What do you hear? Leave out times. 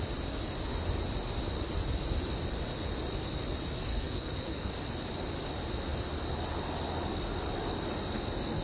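Steady high-pitched insect chorus, trilling without a break at two even pitches.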